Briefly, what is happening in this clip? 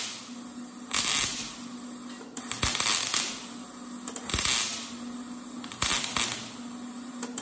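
Wire-feed welder laying a row of seven short tack welds on thin truck-bed sheet metal.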